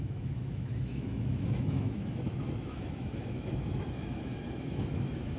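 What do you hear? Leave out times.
Container freight wagons rolling past at close range: a steady low rumble of wheels on rails, with repeated clicks as the wheels pass over rail joints.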